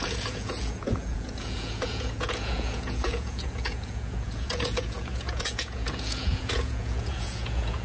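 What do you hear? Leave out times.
Scattered metal clinks, clanks and scrapes from a floor jack and tire-change tools being handled.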